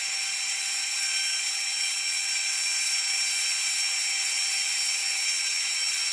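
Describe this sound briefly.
CNC router spindle running with a straight router bit milling into a dense carob-wood block: a steady high-pitched whine made of several tones.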